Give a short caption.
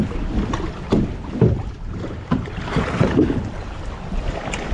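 A run of irregular knocks and clunks against a plastic fishing kayak's hull, about a dozen in all, as a paddle and gear are handled aboard, over wind and water.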